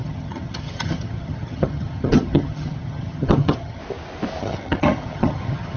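Scattered light clicks and knocks as a clear plastic screen-protector alignment guide is clipped around a Samsung Galaxy S9+ and the phone is handled on a wooden desk. The loudest knocks fall about two and a half, three and a half and five seconds in.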